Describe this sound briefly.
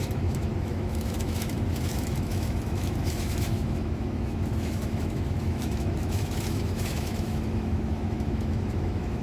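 Steady hum and rumble inside a Kawasaki C151 MRT train car standing at a station with its doors open.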